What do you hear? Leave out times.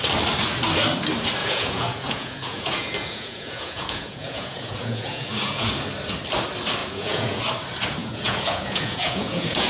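Irregular slaps and scuffs from two grapplers hand-fighting and clinching on foam mats, with bare feet shuffling and skin slapping against skin.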